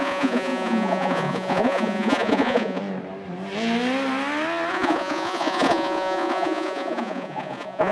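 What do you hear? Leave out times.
Racing car engine revving hard through a cone slalom, its pitch climbing and dropping back over and over as the car accelerates and slows between the cones.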